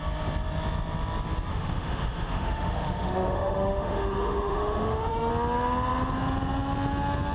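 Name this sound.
motorcycle engine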